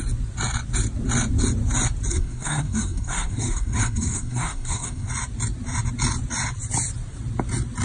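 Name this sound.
pencil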